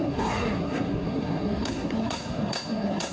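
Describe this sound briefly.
Hammer striking a steel chisel driven into the seam between the lid and plastic case of a lead-acid battery, cutting the case open. The sharp strikes come in irregular runs with short pauses between them.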